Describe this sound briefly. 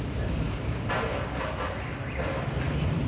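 Backhoe loader's diesel engine running steadily under load.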